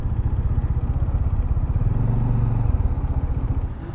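Motorcycle engine running, heard from the rider's seat: a steady low firing beat that drops away near the end.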